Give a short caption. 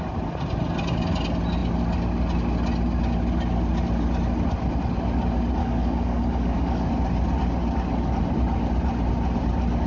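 Heritage diesel locomotive engine running steadily, growing gradually louder, with a few short hissy bursts along the way.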